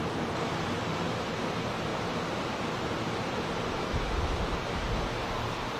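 Steady, even rushing noise of a large shop fan blowing air, with a brief low rumble about four seconds in.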